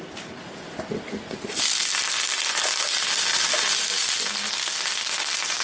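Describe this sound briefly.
Pancakes frying with margarine in a hot nonstick griddle pan.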